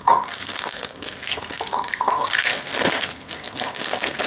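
A spray-adhesive can and its plastic cap being handled: irregular plastic clicks and short rustles, with a sharp click just after the start and another about three seconds in.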